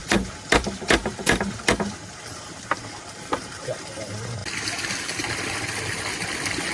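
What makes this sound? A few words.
chopping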